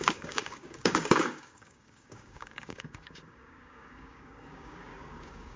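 Crinkling and rustling of a plastic candy bag being handled for about the first second and a half, then a few light clicks, then a low steady background.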